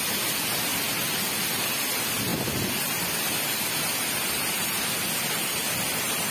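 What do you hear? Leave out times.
Rushing water of a waterfall, a loud steady hiss.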